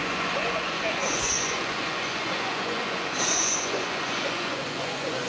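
Steady noisy background with faint, indistinct voices; a short, higher hiss comes about every two seconds.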